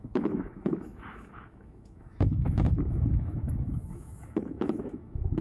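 Aerial firework shells bursting in a run of sharp booms, the heaviest about two seconds in, trailing into a rolling low rumble before a further cluster of bangs near the end.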